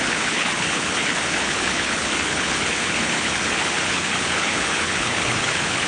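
Steady, rather noisy rush of flowing river water.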